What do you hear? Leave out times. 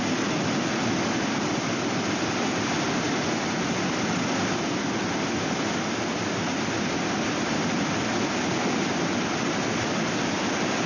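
Debris flow of mud and rock surging down a channel, a steady rushing noise without let-up.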